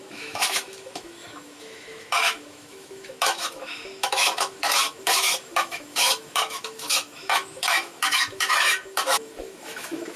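A metal utensil scraping and knocking against an aluminium saucepan as thick vegetable paste is scraped out into a clay pot: a few clinks at first, then a quick run of scrapes and knocks through the middle.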